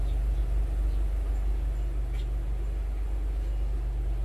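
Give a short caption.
Steady low mechanical hum of a food truck's onboard machinery running, even and unbroken.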